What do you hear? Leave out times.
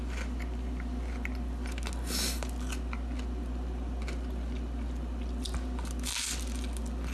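A person chewing crispy toasted garlic bread close to the microphone: irregular crunching.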